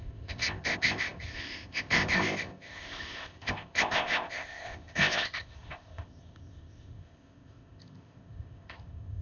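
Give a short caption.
Hand saw cutting through a wooden board in runs of quick back-and-forth strokes.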